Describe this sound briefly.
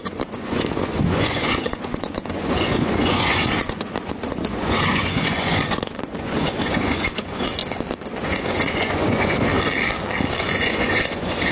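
Fireworks and firecrackers going off in a dense, continuous crackle of many small sharp pops.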